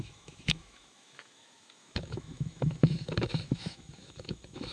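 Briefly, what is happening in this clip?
Steady insect chorus of two continuous high tones.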